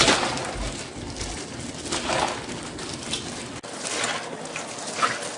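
Plastic-gloved hands tossing napa cabbage in wet chili seasoning paste in a stainless steel bowl: irregular wet squishing and rustling of leaves and gloves, the loudest about at the start.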